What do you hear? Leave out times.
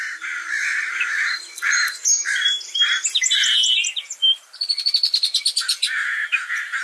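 Wild birds calling: a long run of harsh, raspy calls.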